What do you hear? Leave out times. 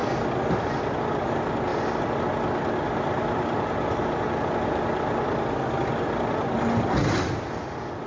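Heavy diesel machinery running steadily.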